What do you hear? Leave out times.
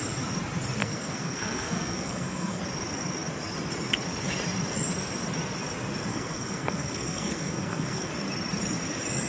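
Insects trilling in a steady high-pitched drone, in long phrases with short breaks.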